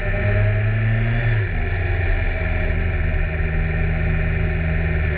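BMW K1300R's inline-four engine running under way. About one and a half seconds in its note drops a little as the revs fall, then holds steady.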